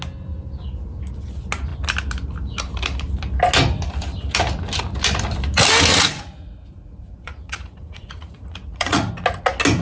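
Pneumatic impact wrench with a torque-limiting socket running wheel nuts down in several short bursts, hammering as each nut bottoms out. The socket limits the torque to about 100 foot-pounds.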